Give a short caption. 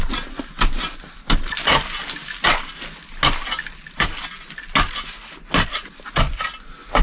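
Axe chopping wood.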